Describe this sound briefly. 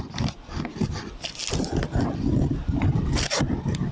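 Plastic piping bag rustling and crinkling as it is handled and squeezed to pipe almond cream into a mold, with irregular rubbing and knocking throughout.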